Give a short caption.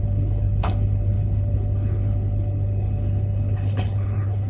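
A steady low hum fills the background.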